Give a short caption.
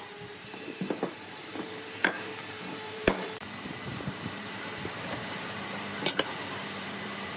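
A power tool working wood in two runs, its whine dipping and rising under load.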